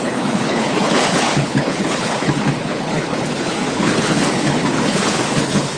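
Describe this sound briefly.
CSX freight train of autorack cars rolling past close by: steady rumble and clatter of steel wheels over the rail.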